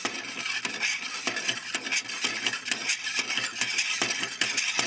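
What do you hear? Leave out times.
Hand-turned 3D-printed plastic double-dwell Scotch yoke mechanism rattling.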